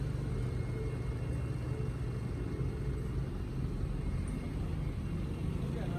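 A motor vehicle engine idling steadily, a low even hum with no change in speed.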